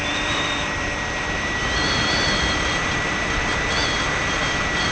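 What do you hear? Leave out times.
Electric motor and propeller of a Multiplex FunCub RC model plane, heard from an onboard camera.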